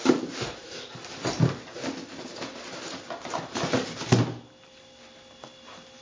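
Cardboard handling: a boxed camera scraped and knocked against the walls of a corrugated shipping carton as it is worked loose, with several thumps among the rubbing, the loudest about four seconds in. It stops after about four and a half seconds.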